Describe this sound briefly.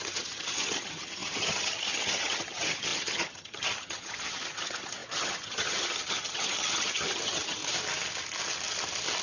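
Crinkling of clear plastic zip bags of round diamond-painting drills as they are handled and unwrapped: an uneven, crackly rustle with short pauses.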